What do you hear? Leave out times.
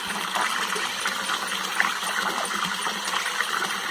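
Water running from a tap in a thin stream into a concrete trough full of water, a steady pouring splash. A few small splashes from ducks bathing in the trough come through it.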